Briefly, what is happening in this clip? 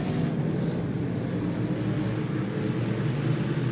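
Dirt modified race cars' V8 engines running at racing speed.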